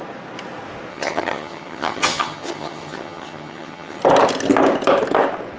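Steel lamination plates from microwave oven transformers clinking as they are handled, with a few light clicks and then a louder clatter of metal on metal about four seconds in that lasts around a second.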